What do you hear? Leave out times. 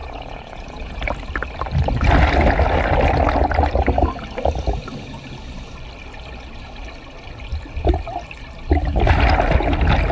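Scuba diver's regulator breathing underwater.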